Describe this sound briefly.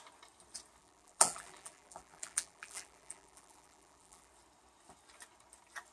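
A metal spoon stirring and mashing raw sausage meat in a bowl: soft wet scraping and small ticks.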